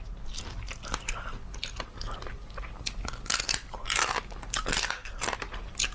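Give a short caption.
Crunchy shells of spicy-cooked crustaceans being cracked and peeled by hand, with repeated crisp bites and chewing close to the microphone, many sharp crackles in a row.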